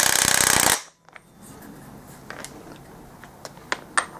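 Impact wrench hammering a flywheel nut tight in a rapid rattle that stops about a second in. A few light metallic clinks follow.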